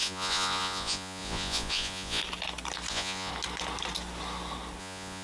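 Small sharp clicks and ticks from fingers handling a fly on the hook and pressing an 8 mm eye onto its glued side, about a dozen irregular clicks that stop about four seconds in.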